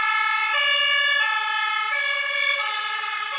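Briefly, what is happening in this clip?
Several German two-tone emergency sirens (Martinshorn) on fire engines and an ambulance sounding at once, each stepping back and forth between two pitches and out of step with one another.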